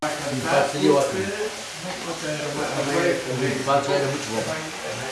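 Indistinct talking of people in the room over a light sizzling hiss from hot stir-fried vegetables just tipped from a wok into a steel pan. A short loud rush comes right at the start and cuts off suddenly.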